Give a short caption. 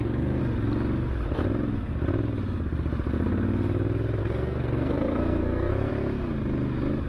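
ATV engine running as the machine is ridden over a rough, rocky trail, its revs rising and falling again and again, with clatter from the machine over the rough ground.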